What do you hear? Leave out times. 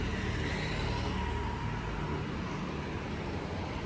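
City street traffic: several cars passing one after another over a steady low engine rumble, each rising and fading as it goes by.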